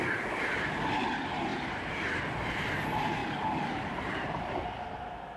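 Two coupled Class 321 electric multiple units running past close by. The loud rumble of the train is strongest over the first few seconds and fades in the last second or so as the train moves away.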